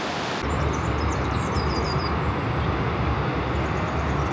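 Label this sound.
river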